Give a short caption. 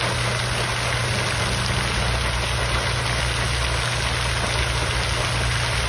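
Floating lake fountain's jet falling back onto the water, a steady rain-like hiss of spray on the surface, over a steady low hum.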